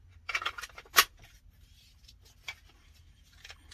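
Handling noise from an AR-15 rifle being turned over in the hands: a quick clatter of clicks and knocks about half a second in, one sharp knock about a second in, then a couple of lighter clicks.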